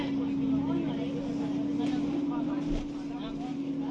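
Steady low hum of an ADL Enviro400 double-decker bus in motion, heard from inside the passenger saloon, with faint passenger voices in the background.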